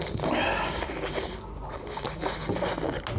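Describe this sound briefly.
Close-up eating sounds: chewing and biting on chicken eaten by hand, and soup slurped from a steel bowl, with scattered small clicks and smacks.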